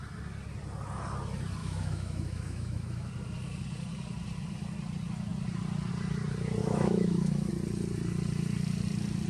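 Low, steady rumble of a motor vehicle engine, growing louder and peaking about seven seconds in.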